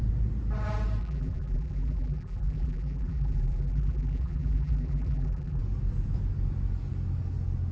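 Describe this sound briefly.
Steady low rumble of a car's engine and tyres heard from inside the cabin while driving.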